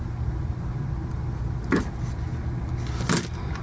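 Two sharp snips of scissors cutting a flattened piece of 25-pound monofilament to a point, about a second and a half apart, the second a little longer. A faint low hum sits underneath.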